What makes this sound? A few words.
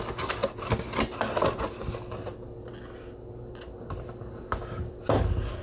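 card packs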